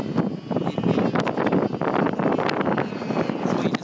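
Strong gusty wind buffeting the microphone: a loud, uneven rushing rumble.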